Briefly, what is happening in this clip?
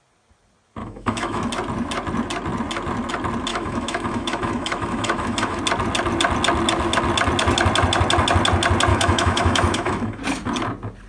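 Industrial triple-feed (walking-foot) sewing machine, model 8672DN, stitching through leather with a fast, even rhythm of needle strokes. It runs in two long bursts that gain a little speed as they go.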